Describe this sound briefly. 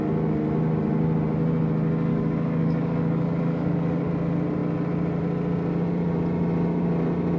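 Diesel engine of an International 9900ix truck heard from inside the cab while driving, a steady low drone that holds a nearly even pitch.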